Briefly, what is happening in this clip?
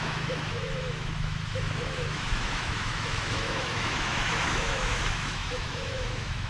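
Small waves washing on a sandy beach, a steady surf hiss.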